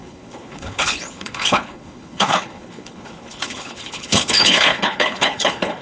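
Folding flip-up RV entry steps being lifted and swung up into the doorway: a few separate metal knocks and clanks, then from about four seconds in a dense run of rattling clatter as the steps fold in.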